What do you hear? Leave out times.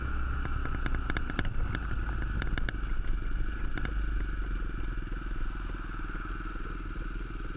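A 125cc pit bike running under way on the road, heard from the rider's position with wind noise, fitted with a Stomp stealth exhaust whose decibel-killer insert keeps it quiet.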